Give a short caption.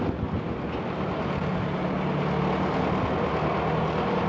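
Motor vehicle engine running steadily, a continuous low hum with road or traffic noise over it.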